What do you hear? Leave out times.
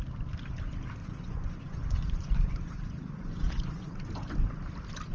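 Wind gusting over the microphone with small waves lapping against an aluminum boat hull, a low rumble that swells and eases, with a few faint clicks and knocks.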